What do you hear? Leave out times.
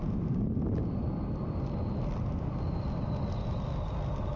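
Wind rushing over the microphone and road noise of a rider moving at speed.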